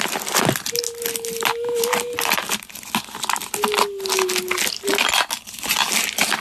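Plastic wrappers and paper crinkling, with small plastic pieces clicking, as trash items are handled and dropped into a plastic toy garbage truck's hopper. A faint held tone sounds twice in the middle.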